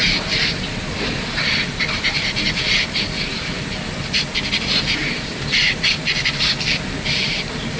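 Marker drawing on a whiteboard: short scratchy strokes, coming in scattered runs with a busier cluster about five and a half seconds in, over a steady low room hum.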